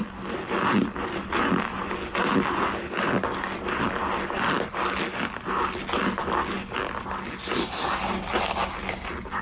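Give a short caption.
Cornstarch being bitten and chewed.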